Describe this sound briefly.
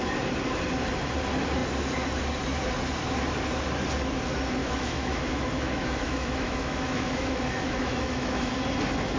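Freight train of autorack cars rolling across a steel railway bridge overhead: a steady, loud rumble and rattle of wheels and cars on the bridge.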